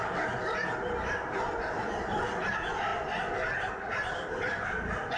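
Many dogs barking and yelping together in a shelter's kennel pens: a loud, continuous chorus with no pauses.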